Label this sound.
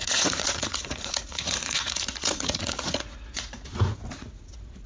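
card pack wrapper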